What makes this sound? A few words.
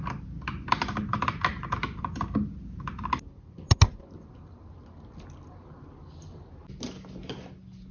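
keyboard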